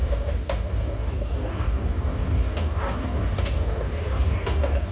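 Many mice scrabbling in and around a glass tank trap: scattered sharp ticks and scratches of claws on glass and wire mesh at irregular moments, over a steady low hum.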